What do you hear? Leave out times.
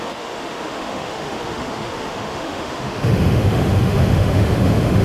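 Waterfall, a steady rush of falling water.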